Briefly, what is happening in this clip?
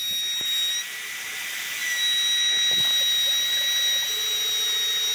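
CNC router spindle running with a steady high-pitched whine over a hiss.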